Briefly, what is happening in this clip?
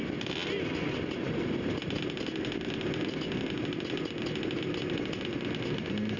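Vintage two-stroke motocross motorcycles idling together on the starting line, the nearest being a 1981 Husqvarna 430 single; a steady engine din with a few short clicks.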